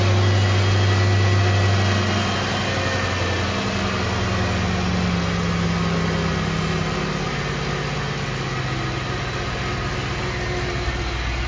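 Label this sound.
car engine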